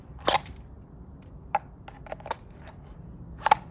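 Sharp plastic clicks of a Makarov pistol being pushed into and seated in a Kydex holster, with a few lighter clicks and rattles as it is handled. The loudest click comes about half a second in, another near the end.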